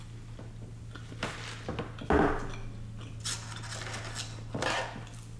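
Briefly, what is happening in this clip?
Clicks, knocks and handling noises of fast-food packaging, a drink cup and a tray being moved about on a table.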